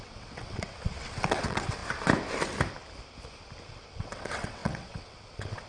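Golden retriever chewing and ripping apart a thin cardboard box: irregular crackles, rips and crunches of the card under its teeth and paws, busiest and loudest about one and a half to two and a half seconds in.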